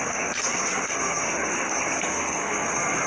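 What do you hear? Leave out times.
Heavy rain falling steadily on a wet paved courtyard, an even dense hiss with faint drip ticks here and there.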